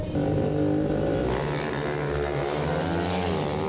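A racing vehicle's engine revving on a drag-style strip. The pitch climbs about one and a half seconds in, wavers up and down, and climbs again near the end.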